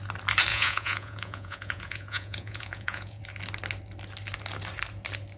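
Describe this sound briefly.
Plastic mozzarella pouch crinkling and tearing as it is pulled open and the cheese is squeezed out, in irregular rustles with a few sharp crackles.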